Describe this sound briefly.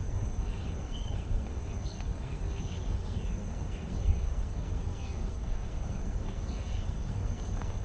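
Tropical rainforest ambience.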